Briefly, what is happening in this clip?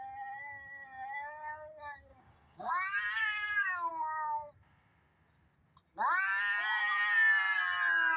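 Domestic cat yowling in long, drawn-out caterwauls of the kind cats make when squaring off to fight.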